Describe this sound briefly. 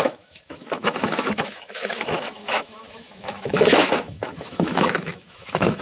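Irregular rustling, scraping and knocks of cardboard and plastic toy packaging being handled as boxed toy guns and a bagged set of foam darts are lifted out of a cardboard box.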